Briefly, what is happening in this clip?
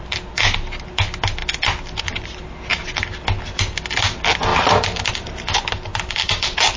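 Irregular clicks and light knocks of hands handling the stacked prismatic cells of a LiFePO4 battery pack, working a foam cushion out from between them.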